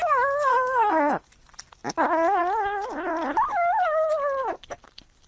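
Domestic cat making several drawn-out, wavering calls while eating wet food. The calls are picked up close by a microphone in its bowl and stop about four and a half seconds in, leaving faint chewing clicks.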